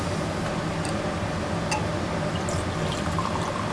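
Rum being poured from a bottle into a cut-glass tumbler, the liquid running into the glass near the end, over a steady low hum.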